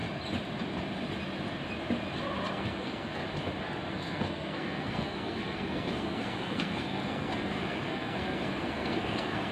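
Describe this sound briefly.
Express train of LHB passenger coaches running past at speed.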